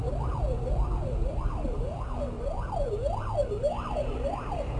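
Emergency vehicle siren wailing in quick rising and falling sweeps, a little under two cycles a second, over the low rumble of a car's engine and road noise.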